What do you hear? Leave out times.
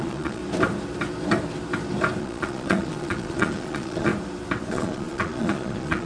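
Milling machine running while holes are cut in a brass boiler flange: a steady motor hum with irregular ticking and clicking from the cutting tool and chips.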